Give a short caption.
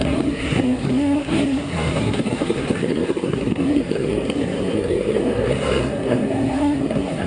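Dirt bike engine running hard over a rough dirt track, revving up and down continuously as the rider works the throttle, with rattling and clatter from the bumps.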